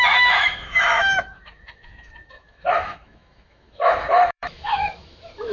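Roosters crowing: one long crow just after the start, then shorter calls about two and a half and three and a half seconds in.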